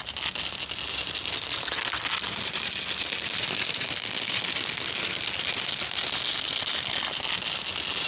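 A centipede's footsteps, picked up by a contact microphone on the sheet it walks across: a rapid, dense patter of tiny ticks, fainter at first and growing louder about one and a half seconds in, fading just before the end.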